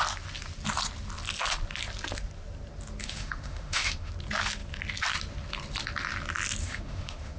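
Footsteps crunching on a dry forest trail, one step about every half second to second at an even walking pace.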